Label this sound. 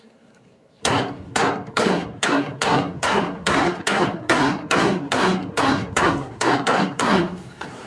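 hammer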